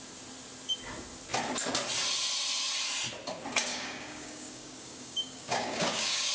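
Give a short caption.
Haas Super MiniMill's automatic tool changer cycling: a low machine hum.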